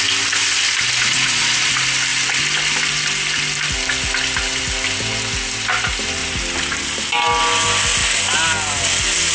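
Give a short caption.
Blended chili sambal paste with shrimp paste frying in hot oil in a metal wok, sizzling steadily, while a metal spatula stirs it and scrapes against the wok.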